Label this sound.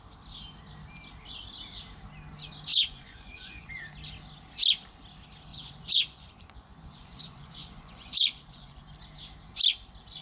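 bird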